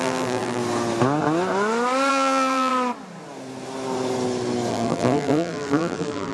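Snowmobile engine revving hard: it climbs in pitch, falls away suddenly a little past the middle, then picks up again and wavers up and down with the throttle.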